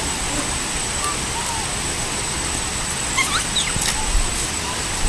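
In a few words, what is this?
animal calls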